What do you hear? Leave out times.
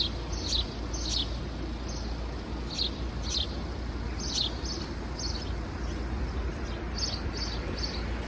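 Small birds chirping again and again in short high chirps, over a steady rushing outdoor background noise.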